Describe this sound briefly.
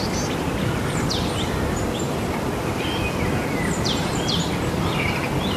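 Birds chirping, with many short, quick calls, over a steady hiss of outdoor background noise.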